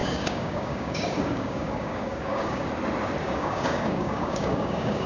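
Steady rumble of a vehicle running on rails, with several sharp metallic clicks and knocks. A faint high whine joins in the second half.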